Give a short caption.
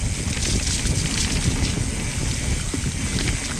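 Trek Fuel EX 9.8 29 full-suspension mountain bike riding downhill on a wet trail: wind buffeting the action camera's microphone over tyre noise and scattered clicks and rattles from the bike.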